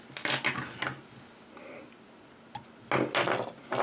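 Light metallic clinks and taps from small fly-tying tools being handled while a whip finish is tied off and the thread trimmed. They come in two short clusters, about half a second in and about three seconds in.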